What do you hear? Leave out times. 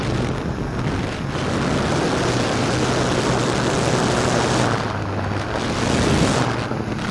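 Hexacopter's electric motors and propellers heard close up from a camera strapped under its battery in flight.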